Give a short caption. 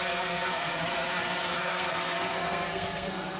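DJI Phantom 3 Advanced quadcopter's propellers and motors humming with several steady tones as it climbs and flies away, fading steadily.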